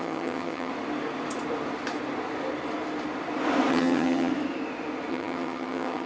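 Diesel engine on a test stand running steadily under laptop control. About three and a half seconds in it briefly gets louder, followed by a faint whine that falls in pitch.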